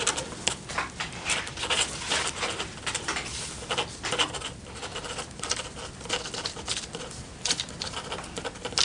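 Pages of an old book being leafed through: dry paper rustling and flicking in many quick, irregular strokes.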